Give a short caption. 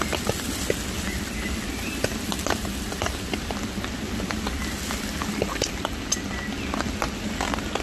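Rain dripping in woodland: scattered, irregular drops tapping on leaves and fabric, some close and sharp, over a faint steady hiss.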